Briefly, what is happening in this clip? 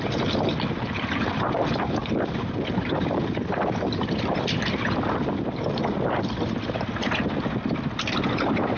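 KTM EXC-F 500 single-cylinder four-stroke enduro bike riding a rough off-road lane, its engine noise mixed with a steady rush and frequent knocks and rattles throughout.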